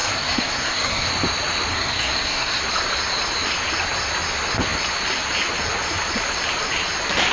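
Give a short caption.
Night insects trilling steadily at a high pitch.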